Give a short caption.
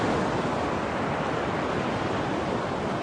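Ocean surf washing steadily onto a beach.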